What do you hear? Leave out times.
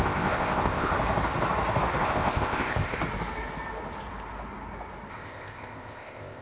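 EMR Class 360 electric multiple unit passing at speed.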